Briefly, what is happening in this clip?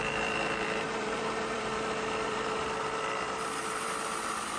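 A 4-in-1 woodworking machine running steadily on its electric motor, with a constant hum, while its planer and chain mortiser are both cutting wood.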